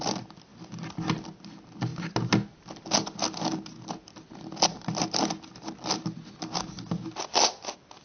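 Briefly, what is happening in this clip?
MF8 Gigaminx puzzle being turned by hand.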